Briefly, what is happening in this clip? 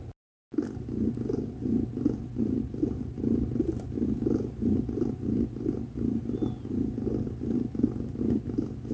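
Mother cat purring steadily, a continuous pulsing purr, as her one-week-old kittens nurse at her belly.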